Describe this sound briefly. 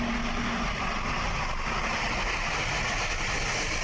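A train plowing through deep snow at speed: a loud, steady rush of thrown snow over the drone of the locomotive.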